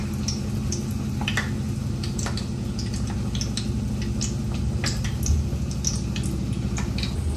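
Tempura-battered broccoli and carrot pieces frying in hot oil: irregular small pops and crackles, several a second, over a low steady hum.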